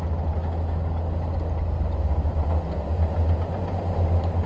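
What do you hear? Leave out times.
Heavy diesel earthmoving machinery running steadily under work.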